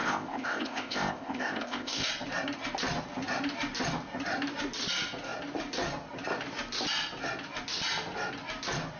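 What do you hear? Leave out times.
1911 Deutz E3 stationary gas engine with a horizontal cylinder running steadily, a dense clatter of valve gear and ignition clicks over a low hum.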